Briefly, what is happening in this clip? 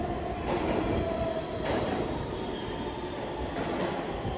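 R160 subway train pulling into the station.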